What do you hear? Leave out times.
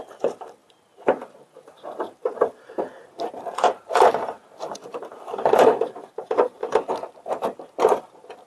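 Micromesh gutter guard, its metal mesh and aluminum frame, being worked by hand under asphalt roof shingles and onto the gutter: irregular rustling, scraping and light clicking of metal against shingle grit and gutter.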